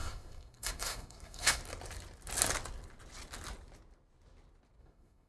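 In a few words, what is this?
card pack wrapper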